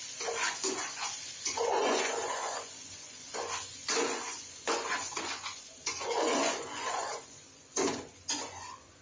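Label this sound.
stirring pot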